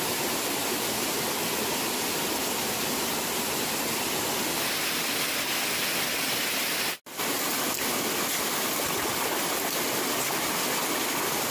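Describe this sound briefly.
Shallow mountain stream running over rocks, a steady rush of water.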